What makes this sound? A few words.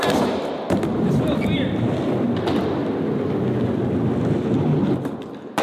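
skateboard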